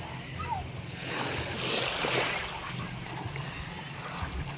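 Shallow seawater lapping and washing, with a louder wash of water about one and a half seconds in, and wind rumbling on the microphone.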